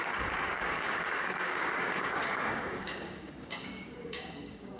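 Audience applause, dense at first, dying away about halfway through, after which only a few single clicks remain.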